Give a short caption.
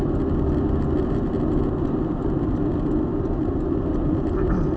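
Steady road and engine drone heard inside a car cabin at highway speed.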